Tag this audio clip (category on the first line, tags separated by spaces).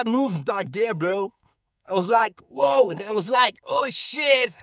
Speech > Solo speech
2025 20s A2WS Adult August Cardioid Dude English-language France FR-AV2 In-vehicle Male mid-20s Mono RAW Single-mic-mono SM57 Surfer Tascam VA Voice-acting